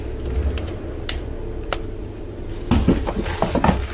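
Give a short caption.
Hands handling the plastic parts of a portable mesh nebulizer, with sharp clicks and taps here and there.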